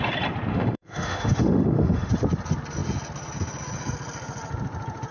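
Small vehicle engine running while moving, with loud wind and road rumble. The sound drops out for an instant about a second in, then a steadier engine hum carries on.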